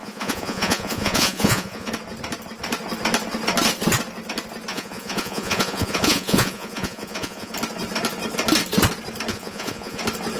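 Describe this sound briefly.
Associated 1.75 hp air-cooled hit-and-miss engine running unloaded.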